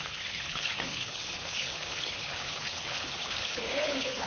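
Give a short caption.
Slices of sweet beef dendeng sizzling steadily as they fry in hot oil in a wok.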